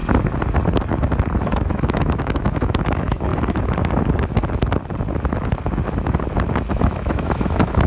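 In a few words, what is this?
car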